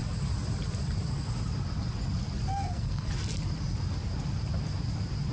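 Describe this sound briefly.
Forest ambience: a steady low rumble under a constant high insect drone, with a few soft rustles and clicks on the leaf litter.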